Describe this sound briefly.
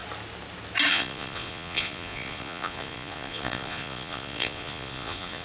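Chewing and mouth sounds of a person eating egg fried rice and mutton curry by hand. Scattered soft clicks and smacks sit over a low steady hum.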